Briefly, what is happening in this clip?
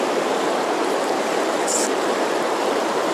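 Firehole River current rushing and rippling right beside the microphone, a steady wash of flowing water.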